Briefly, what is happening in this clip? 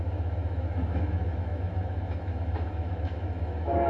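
Amtrak train passing behind its Genesis diesel locomotive with a steady low rumble.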